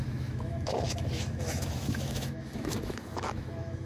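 A steady low engine hum, fading out after about two and a half seconds, with scattered knocks and clatter. The loudest is a single knock about a second in.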